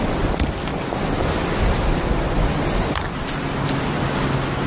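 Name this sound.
trickling water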